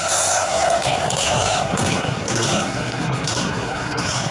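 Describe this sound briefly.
Off-road motorcycle engine running hard as a rider works up a steep dirt slope.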